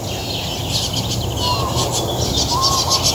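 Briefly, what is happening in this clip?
Many small birds chirping together in a dense, busy chorus over a low steady rumble.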